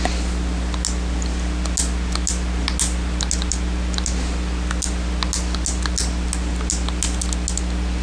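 Keys being pressed one at a time, about twenty irregularly spaced clicks, as a number is keyed in to work out a division. A faint low hum lies underneath.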